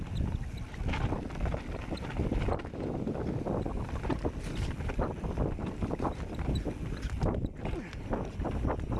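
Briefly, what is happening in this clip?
Mountain bike descending a dirt forest singletrack: wind rushing over the action camera's microphone, with tyres rolling over dirt and loose gravel and the bike rattling and knocking over bumps.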